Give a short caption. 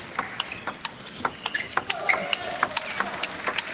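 Table tennis rally: the ball clicking sharply off bats and table in a quick, irregular series of hits and bounces.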